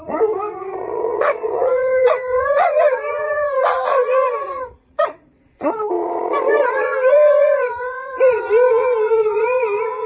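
Alaskan Malamute howling: two long, wavering howls, the second starting about five and a half seconds in. A few sharp clicks break over the first howl.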